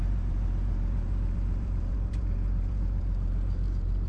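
Peterbilt 579's Cummins diesel engine running at a steady raised idle during an active forced DPF regeneration, a deep even rumble heard from inside the closed cab. One faint click about two seconds in.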